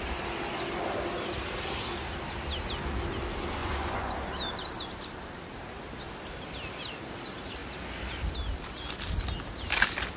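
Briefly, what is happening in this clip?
A bird singing a string of quick, high chirps and thin sweeping notes.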